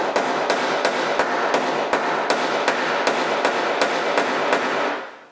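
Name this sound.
power tool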